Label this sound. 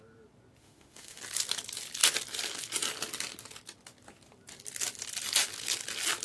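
card pack wrapper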